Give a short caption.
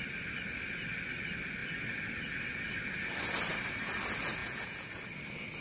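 Steady chorus of night insects, several high-pitched drones held at fixed pitches without a break.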